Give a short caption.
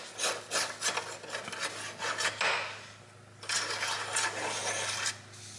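Paper shop towel rubbing and crinkling as an engine oil dipstick is wiped clean.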